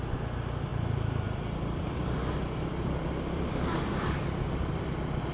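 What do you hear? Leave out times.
Honda Vario 125 scooter's single-cylinder four-stroke engine running steadily under way, with tyre and wind noise on the microphone.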